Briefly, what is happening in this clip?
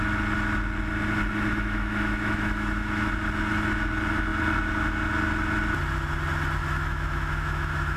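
Minimax light aircraft's engine and propeller running at high power.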